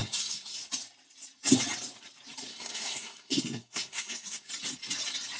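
Aluminum foil crinkling and crackling as a sheet is handled and crumpled by hand into a baking dish to line it, with a couple of louder crunches about one and a half and three seconds in.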